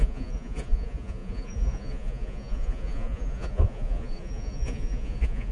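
Low steady rumble in a truck cab, with scattered small clicks and handling noises and one sharper thump about three and a half seconds in.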